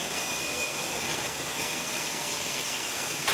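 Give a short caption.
F/A-18 Super Hornet jet engines at full thrust for a catapult launch off an aircraft carrier deck.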